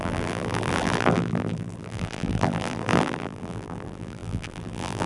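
Rustling and knocking of camping gear being handled and unloaded from a canoe onto a log platform, in several uneven surges.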